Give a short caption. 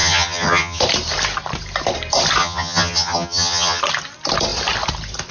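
Ribs being stirred in a sticky marinade of soy sauce, honey and sesame oil: irregular wet squelches and clicks.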